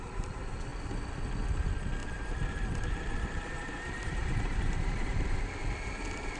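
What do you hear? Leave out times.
Traxxas X-Maxx's brushless electric motor and drivetrain whining, the pitch rising and falling several times as the throttle changes, over a steady low rumble as the truck runs across rough grass.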